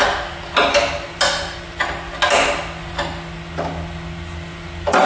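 Ratchet wrench clicking in short strokes, about one stroke every two-thirds of a second, as it works the rear drain plug of a dual-sump oil pan; a louder metal clank near the end.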